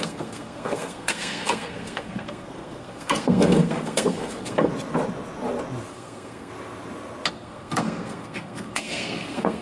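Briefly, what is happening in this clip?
Scattered clicks, taps and rattles of metal and plastic parts of an Acura RSX door latch and lock actuator assembly, with its linkage rods and plastic clips, being handled and fitted into the door shell. The clicks come in several short clusters.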